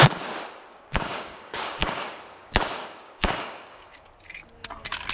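Pistol shots from a Sig Sauer 1911 MAX in .45 ACP: a quick pair right at the start, then four more single shots less than a second apart, the last about three and a half seconds in, each ringing out briefly.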